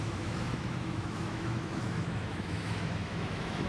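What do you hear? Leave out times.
A procession of Harley-Davidson V-twin motorcycles riding past on the road below, their engines rumbling steadily together and mixed with the noise of road traffic.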